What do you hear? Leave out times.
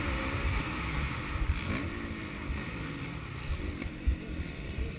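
Dirt bike engine heard from on board at full race pace, the revs climbing and dropping again and again through the corners and shifts, with wind rumbling on the microphone.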